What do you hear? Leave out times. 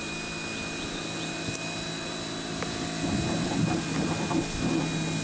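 A ride-on lawn mower's engine running steadily as it drives over rough ground.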